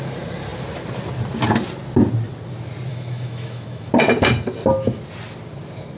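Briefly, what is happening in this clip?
Kitchen utensils, dishes and a cutting board being handled.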